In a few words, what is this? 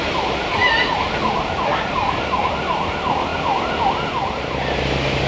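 traffic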